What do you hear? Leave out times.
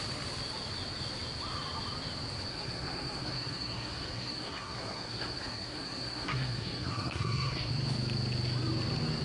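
Steady high-pitched insect drone.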